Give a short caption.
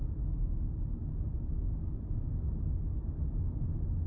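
Steady low rumble of a car driving along a city street, engine and road noise with no distinct events.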